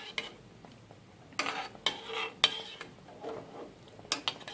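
Metal spoon stirring cubes of orange peel in liquid in a saucepan, clinking and scraping against the pot in irregular bursts, with two busier spells midway and near the end.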